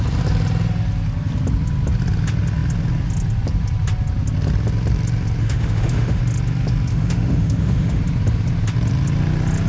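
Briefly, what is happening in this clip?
ATV engine running as the four-wheeler crawls along a muddy trail.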